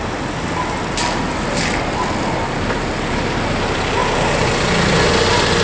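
A Honda Civic coupe driving slowly toward the camera at parking-lot speed. Its engine and tyre noise grow steadily louder as it comes close, then cut off abruptly near the end.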